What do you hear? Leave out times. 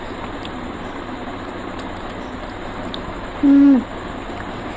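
A person eating by hand close to a clip-on microphone: faint chewing and mouth clicks over a steady background hiss.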